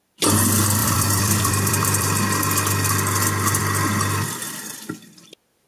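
Kitchen tap running hard into a stainless steel sink, starting suddenly with a low hum under the rush of water, then turned off about four seconds later, the flow tapering away with a small click.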